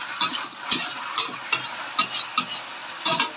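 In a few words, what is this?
wok stir-frying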